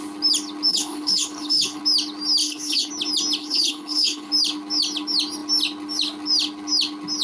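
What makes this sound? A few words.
chick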